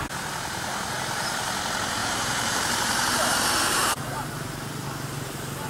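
A broad rushing noise that grows louder for about four seconds and then cuts off abruptly, followed by a steady low hum.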